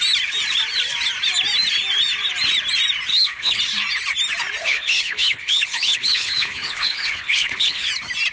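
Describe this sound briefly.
A large flock of young chickens peeping: many short, high, overlapping cheeps that merge into a dense, unbroken chorus.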